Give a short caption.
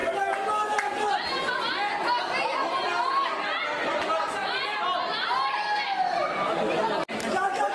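Many voices of spectators chattering and calling out over one another.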